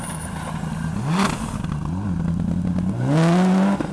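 Rally car driven flat out and passing close by, its engine revving hard with the pitch climbing twice through the gears. It gets loudest as the car goes past about three seconds in, with a short dip around four seconds in like a gear change.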